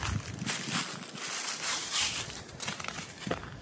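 Footsteps crunching through dry fallen leaves, several irregular steps, quieter near the end.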